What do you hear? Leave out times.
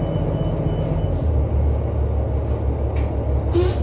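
Inside the cabin of a New Flyer D40LF bus with a Cummins ISL diesel and an Allison B400 automatic transmission that has no torque-converter lock-up. The driveline whine falls as the bus slows.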